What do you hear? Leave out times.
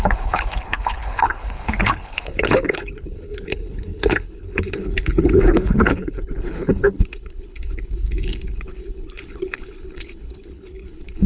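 Water sloshing and splashing against a handheld waterproof camera as a swimmer wades in and snorkels, with knocks and rumble from the water moving around it. At times the sound turns muffled and bubbling as the camera dips under the surface.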